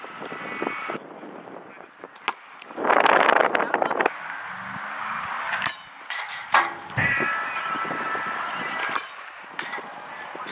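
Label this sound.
outdoor ambience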